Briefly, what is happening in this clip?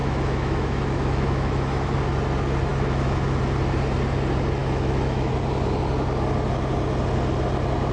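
Cessna 170A's six-cylinder Continental engine and propeller running steadily, heard inside the cabin with wind noise, on final approach to landing.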